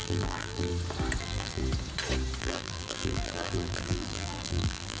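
A metal spatula scraping and stirring in a stainless steel wok as minced garlic fries in oil, with a light sizzle. Several sharp clacks of the spatula against the pan, the loudest about four seconds in.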